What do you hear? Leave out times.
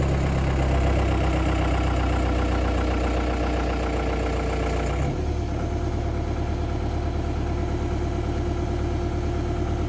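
Demag V72 mobile crane's Deutz F4L912 air-cooled four-cylinder diesel running, its engine speed stepping up and down several times.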